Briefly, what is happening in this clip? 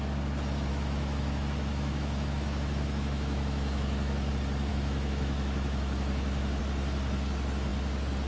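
Large band sawmill running with a steady, deep drone from its drive.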